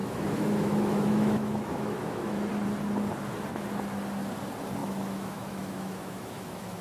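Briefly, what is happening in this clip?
Water running in a stone-basin fountain, a loud steady rush.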